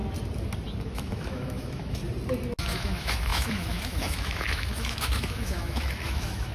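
Wind rumbling on a phone microphone, with the indistinct voices of people around it. The background changes abruptly about two and a half seconds in.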